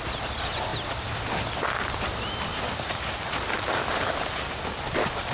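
A horse walking on a sand arena, faint and irregular: soft hoof and tack sounds, with one clearer knock about one and a half seconds in. Birds chirp faintly early on over a steady high insect whine.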